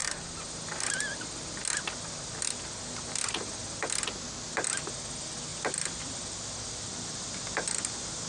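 Small ratchet wrench clicking in nine short bursts, roughly one every three-quarters of a second, as it tightens a car battery terminal nut; the strokes stop about seven and a half seconds in.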